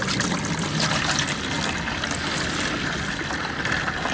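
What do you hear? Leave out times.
Maple sap poured from a metal sap bucket into a plastic pail.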